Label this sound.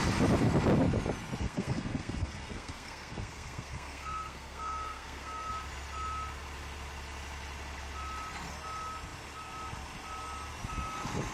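truck engine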